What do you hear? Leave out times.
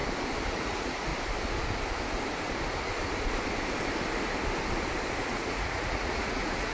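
Small waves washing in over a shallow, flat sandy beach: a steady wash of surf, with a flickering low rumble of wind on the microphone underneath.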